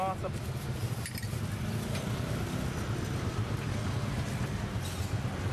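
Steady low engine rumble of street traffic, with a few faint clinks.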